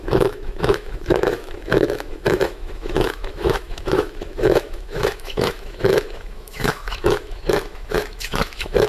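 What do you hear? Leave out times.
Close-up crunching and chewing of a powder-coated sweet ice block.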